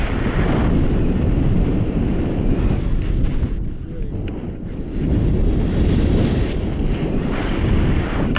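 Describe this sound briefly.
Wind buffeting a selfie-stick camera's microphone in paraglider flight: loud, gusting wind noise that swells and eases throughout.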